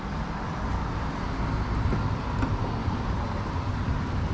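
Steady outdoor background noise: a low, uneven rumble with no distinct events.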